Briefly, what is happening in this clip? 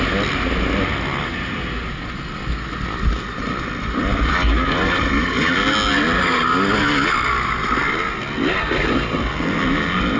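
KTM 200 XC-W single-cylinder two-stroke dirt bike engine revving up and down under race throttle.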